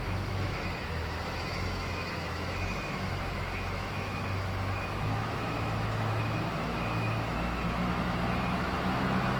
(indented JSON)
{
  "title": "Scarborough, UK - Autumn, St Mary's Church, Scarborough, UK",
  "date": "2012-10-13 06:20:00",
  "description": "Binaural field recording of St Mary's Church. A windy day.",
  "latitude": "54.29",
  "longitude": "-0.39",
  "altitude": "56",
  "timezone": "Europe/London"
}